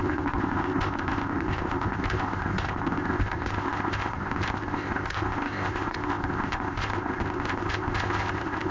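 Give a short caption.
Personal watercraft (jet ski) engine running at speed with a steady drone, over rushing water and frequent sharp splashes of spray striking the hull and camera, with low wind rumble.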